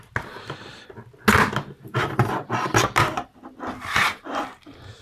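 Handling noise: sharp knocks and clicks with rustling in between as circuit boards and display housings are picked up and moved on a desk. The loudest knocks come about one and a half seconds in and twice near the three-second mark.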